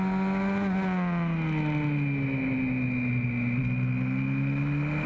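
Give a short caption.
YCF 125cc four-stroke single-cylinder pit bike engine heard on board at racing speed, its pitch climbing and falling again and again as the rider accelerates out of corners and brakes into them.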